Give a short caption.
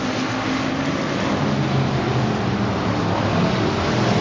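A pack of factory stock dirt-track race cars running at speed, several engines at once.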